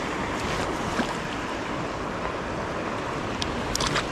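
Stream water rushing steadily, with a few brief splashy clicks near the end.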